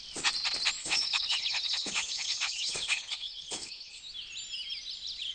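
Birdsong ambience: many short chirps and twitters throughout, with a scatter of short clicks or taps in the first four seconds.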